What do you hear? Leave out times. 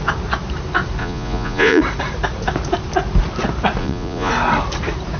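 Petrol burning in small flames after a bottle fireball, with scattered small crackles and pops.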